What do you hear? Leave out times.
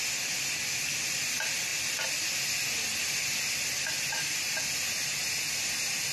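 Steady hiss from the gas stove, with a few light clicks of a steel spoon against the oil container and an iron kadhai as oil is spooned into the pan.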